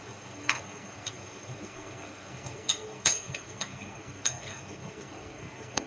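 Metal spoon clinking and tapping against a steel bowl and the pan as beaten egg is scraped out into the pan: about eight separate sharp clinks, the loudest a little past three seconds in.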